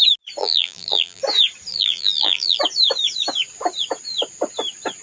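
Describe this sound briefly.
A straw broom sweeping a split-bamboo floor in broad strokes.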